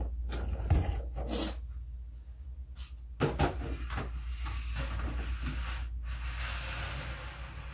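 Dishes and plastic containers being handled and set down. There are several knocks and clatters, the sharpest about a second in, followed by a steady hiss lasting a few seconds.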